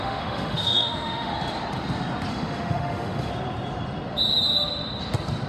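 Volleyball referee's whistle over the steady din of a busy tournament hall: a faint blast about half a second in and a louder, half-second blast about four seconds in. Voices and the sharp knocks of volleyballs being hit and bouncing on the courts carry through, with a few knocks near the end.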